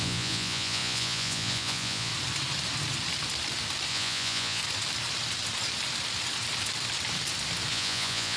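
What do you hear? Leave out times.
Steady rain falling on trees and lawn, an even hiss throughout, with a low rumble swelling and fading underneath.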